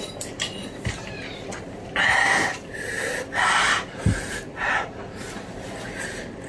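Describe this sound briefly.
A person sucking in sharp, hissing breaths and breathing hard against the burn of extremely spicy noodles, three strong in-breaths.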